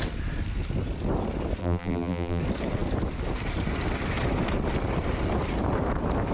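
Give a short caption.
Wind buffeting the microphone over the rumble of mountain-bike tyres on a dirt and gravel trail at speed, with short rattles and knocks from the bike over rough ground.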